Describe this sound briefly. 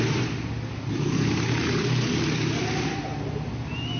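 A motorcycle running hard as it laps the vertical wooden wall of a Wall of Death.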